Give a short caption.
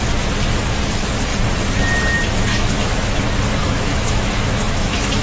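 Steady rain falling and dripping on wet pavement.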